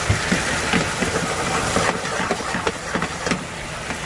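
Mapo eggplant sauce, thickened with potato-starch slurry, bubbling at a simmer in a frying pan, with a steady low bubbling and frequent irregular pops of bursting bubbles. A metal ladle stirs through it near the end.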